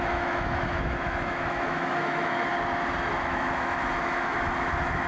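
Truck engine running steadily, a constant hum with no change in speed, over a low rumble.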